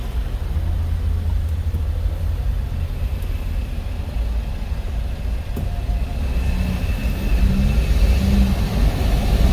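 Low rumble of a car's engine and tyres heard from inside the cabin while creeping along in queued traffic, getting louder near the end as the car picks up speed.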